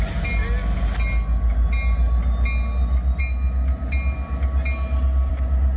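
Union Pacific diesel locomotives rumble past at low speed, their engines making a heavy, steady low drone. Over it, a grade-crossing signal bell dings evenly, about one and a half strikes a second.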